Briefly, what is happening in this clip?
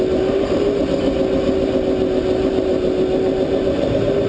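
Rental go-kart motor heard from on board the kart. It runs at a low steady pitch.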